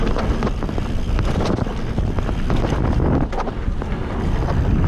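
Wind buffeting the microphone of a handlebar-mounted camera as a mountain bike rides fast down a dirt trail, with tyre rumble and many small clicks and rattles from the bike over the bumps.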